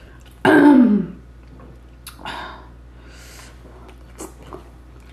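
A woman sneezes once, loudly and sharply, about a second in, her voice dropping in pitch. Fainter breaths and a few light clicks follow.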